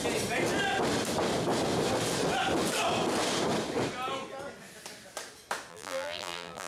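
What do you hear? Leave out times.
People's voices calling out in a large room.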